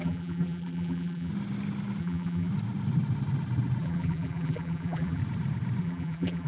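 A steady low mechanical hum, like a motor running, with a sharp click at the start and another about six seconds in.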